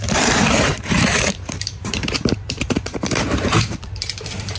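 Handling noise from the camera being picked up and repositioned: fingers rubbing and knocking on the camera body near the microphone, with loud rustles in the first second and a half and scattered clicks and knocks after.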